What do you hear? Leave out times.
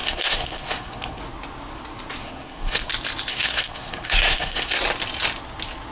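Foil trading-card pack wrappers crinkling and tearing as the packs are handled and opened, in several short crackly bursts with quiet stretches between.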